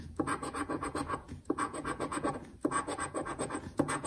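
A coin-shaped scratcher token scraping the coating off a scratch-off lottery ticket in quick, rapid strokes. The scratching comes in three runs, with short breaks about a second and a half and about three seconds in.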